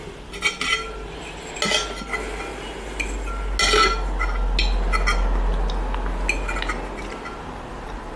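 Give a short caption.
Metal fork clinking and scraping against a white ceramic bowl while scooping up the last of the sauce: scattered sharp clinks.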